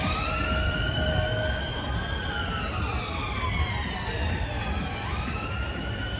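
Emergency vehicle siren on a slow wail: it rises, holds, falls over about three seconds, then climbs again about five seconds in. A steady low rumble of traffic and wind runs beneath it.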